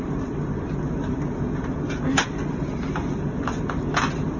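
Steady low rumble with three sharp knocks in the second half and a few fainter taps between them: the clatter of items being shifted around.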